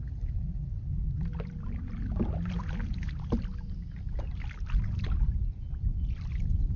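Canoe paddling: a wooden paddle dipping and pulling through calm water, with irregular splashes and drips, over a steady low rumble.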